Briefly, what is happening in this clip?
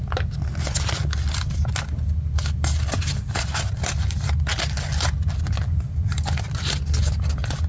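Origami paper crinkling and crackling as fingers press and shape the thick folded layers of a paper model, in irregular crisp clicks and rustles, over a steady low hum.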